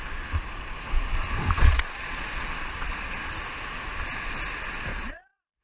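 Whitewater rapid rushing around a kayak in high water, with splashes close by, loudest about one and a half seconds in. The sound cuts off suddenly about half a second before the end.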